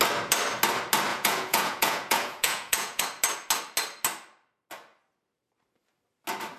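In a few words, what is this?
hammer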